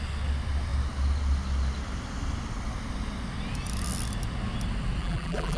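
Steady low outdoor rumble, with two short splashy bursts in the second half as a hooked bullhead catfish thrashes at the surface.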